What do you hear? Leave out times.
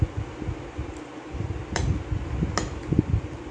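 Close-miked chewing and mouth sounds of a person eating soft banana and ice cream.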